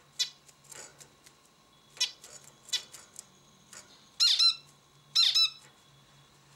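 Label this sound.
zebra finch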